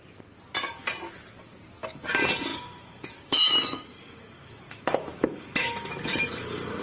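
A string of metal clinks and knocks, one ringing out about three and a half seconds in, as a tyre is pulled off a motorcycle's alloy wheel rim and the rim and steel tools are handled on concrete.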